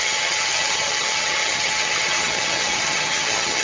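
Diesel-fired melting furnace's burner and blower running steadily: an even rushing hiss with a faint steady whine.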